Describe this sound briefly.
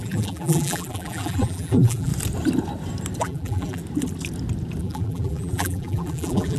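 Small fishing boat drifting with its engine off.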